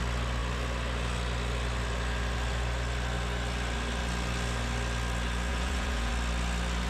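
Eicher tractor's diesel engine running steadily at an even speed, with a constant low hum and no revving.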